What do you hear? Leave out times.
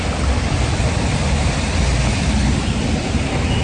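Steady rushing city-street noise: an even hiss with an uneven low rumble underneath.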